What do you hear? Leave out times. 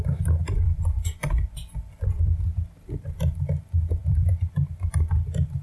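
Computer keyboard typing in irregular bursts, each keystroke a short click over a dull low thump.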